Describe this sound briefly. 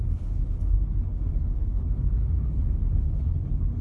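Low, steady rumble of a car creeping in stop-and-go city traffic, heard from inside the cabin, with a few brief clicks.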